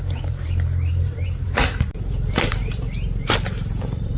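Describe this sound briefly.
Steady outdoor insect chorus.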